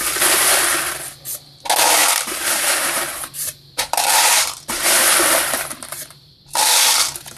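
Handfuls of 9mm copper-plated round-nose bullets poured into a tray, clinking and rattling against one another, in about five separate pours.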